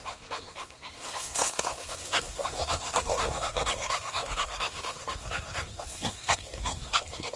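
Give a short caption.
A beagle panting while it digs in loose soil with its front paws, with repeated short scratches and scrapes of claws on dirt and grass.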